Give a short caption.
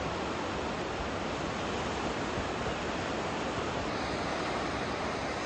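Steady rushing of the Indus River swollen in flood, its fast water running high along the banks.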